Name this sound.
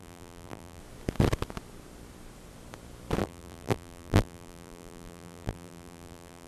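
electrical hum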